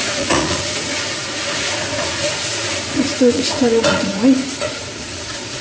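A small knife scraping and crunching as it pares the hard green rind off a melon, a steady crisp rasp with a sharp click about half a second in and another around four seconds. A person's voice sounds briefly at about three to four and a half seconds.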